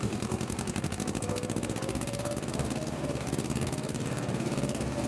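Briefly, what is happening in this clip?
Compact tractor engine running with a fast even chug.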